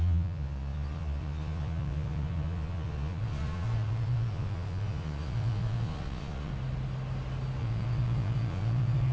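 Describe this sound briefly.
Diesel engine of a small Komatsu crawler bulldozer running steadily under load as it pushes sand, with a dump truck's engine running as it tips its load.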